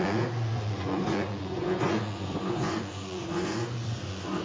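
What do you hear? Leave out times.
An engine-swapped Volvo 240 revving hard as the car slides.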